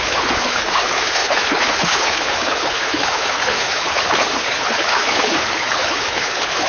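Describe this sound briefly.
Shallow rocky stream running and rippling over stones in a steady rush of water.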